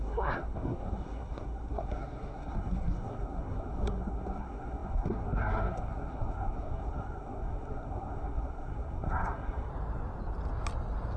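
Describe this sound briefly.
Water splashing and sloshing in about four short bursts as a hooked pike thrashes at the surface beside a float tube and is brought into a landing net, over a steady low rumble.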